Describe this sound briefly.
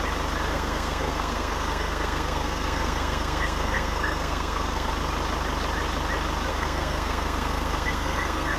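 A vehicle engine idling steadily, a low, even rumble, with faint short high chirps here and there.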